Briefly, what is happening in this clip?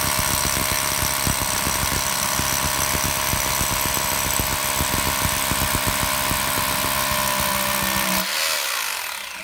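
Dong Cheng impact drill hammering a bit into concrete, its motor running steadily with rapid hammer blows.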